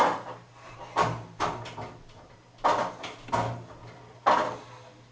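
A refrigerator cabinet being rolled out from the wall, giving a series of irregular knocks and thuds over a steady low hum.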